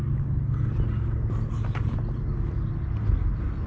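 Footsteps of someone walking, faint and irregular, over a steady low rumble.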